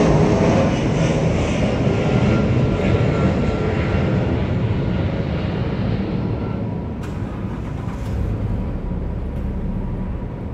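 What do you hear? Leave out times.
An airplane flying over.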